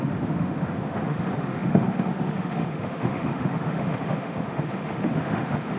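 Dog sled gliding over packed snow: a steady rushing scrape of the runners and the dogs' feet, with wind on the microphone and a single knock about two seconds in.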